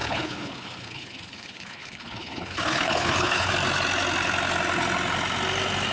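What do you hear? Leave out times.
Massey Ferguson 260 tractor's diesel engine running steadily as it works a front levelling blade and a rear cultivator through loose soil.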